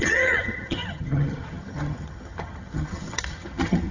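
A person coughing: one short, loud cough just after the start and a smaller one about a second in.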